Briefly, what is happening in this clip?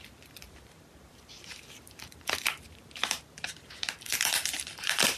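A foil soap wrapper crinkling and tearing as a bar of soap is unwrapped by hand, in two stretches of crackling with short gaps.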